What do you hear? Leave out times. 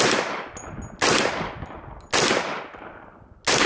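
Grand Power Stribog SP10A3 10mm roller-delayed blowback pistol firing semi-automatic.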